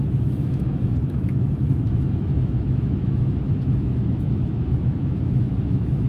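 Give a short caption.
Jet airliner's engines and airflow heard inside the passenger cabin: a steady low rumble in the climb shortly after takeoff.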